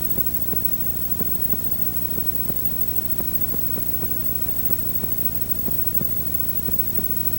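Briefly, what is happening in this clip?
Steady hum with many overtones and frequent small crackling clicks, with hiss above: the noise of a blank stretch of videotape playing back after the recording has ended.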